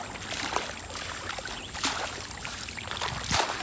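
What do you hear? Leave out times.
Water splashing and running off cast nets as they are gathered in and lifted from shallow river water, with a few sharper splashes.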